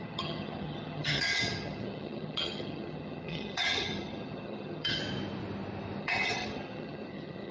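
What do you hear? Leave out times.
Steel spoon clinking against a stainless steel pot as set yogurt is scooped out.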